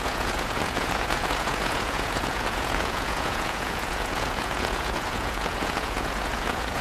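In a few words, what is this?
rain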